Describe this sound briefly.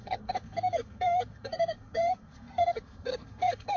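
Minelab Manticore metal detector in Depth mode sounding its target tone over a buried target.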